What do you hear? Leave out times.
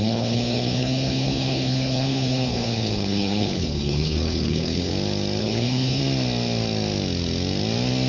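Chainsaw running at full throttle in a felling cut through a large, very wet trunk, its pitch sagging under load and recovering again and again as the wet wood clogs the saw.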